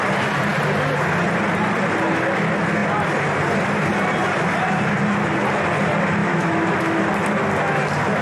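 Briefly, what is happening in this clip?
Football stadium crowd at full time.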